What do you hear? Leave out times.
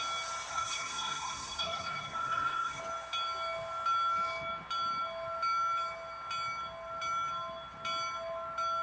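Train whistle chord of several notes sounding together, held and swelling, over a regular clicking beat like wheels on rail joints.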